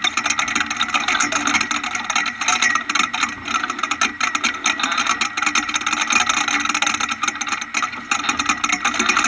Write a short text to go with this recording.
flagstaff, contact mic recording, the city, the country & me: november 25, 2012